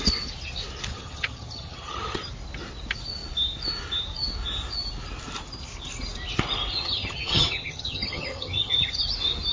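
A bird chirping over and over in short, high notes, a few to the second, with scattered clicks and rustles close by.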